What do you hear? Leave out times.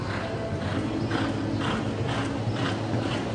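Hoofbeats of a reining horse loping on soft arena dirt.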